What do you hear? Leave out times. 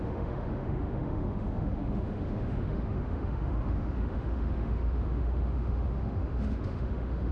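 City street traffic running steadily.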